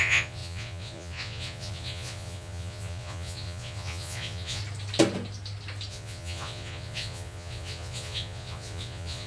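Whole white peppercorns scattered onto a stone mortar, with many small clicks and taps over a steady low hum. A louder clatter just after the start and a single sharp knock about four and a half seconds in.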